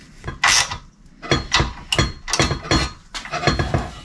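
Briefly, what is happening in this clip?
Hand tools clicking and clanking on a metal slip-on exhaust and its bolt-on cover as the bolts are fitted and tightened, with ratchet-like clicks. The sounds come in irregular bursts.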